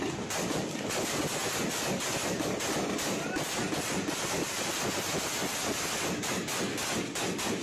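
Sustained gunfire from an armed encounter, many shots in quick succession, loud throughout.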